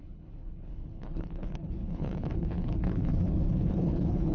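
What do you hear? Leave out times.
Steady rumble of cabin noise inside a Boeing 777 taxiing after landing, its engines near idle.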